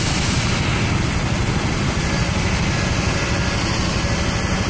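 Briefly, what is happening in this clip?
Kobelco hydraulic excavator's diesel engine running under load with a steady low rumble while the machine works its boom and bucket.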